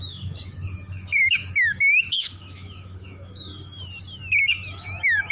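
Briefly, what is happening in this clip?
Oriental magpie-robin (kacer) singing.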